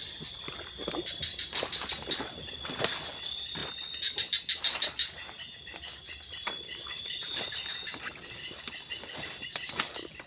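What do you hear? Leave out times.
Night insect chorus of crickets, a steady shrill drone at two high pitches.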